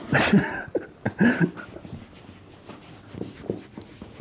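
Two short voice-like sounds about a second apart, then a soft rustle of sock-covered hands rubbing over a short-haired dog's coat, with a few faint smaller sounds.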